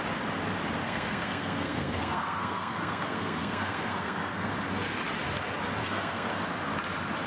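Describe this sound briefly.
Steady rumbling ambience of an indoor ice rink during hockey play, with a few faint clacks of sticks and puck against the ice.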